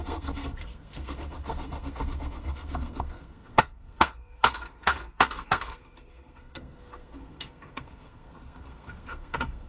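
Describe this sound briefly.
Rubbing as the gearbox shaft is cleaned up, with a few sharp taps.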